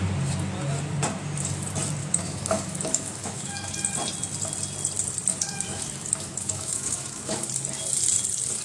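Whole cumin seeds, a bay leaf and green chillies sizzling in a little hot ghee in a nonstick frying pan, with scattered small pops as the cumin fries. A spatula scrapes and taps in the pan now and then.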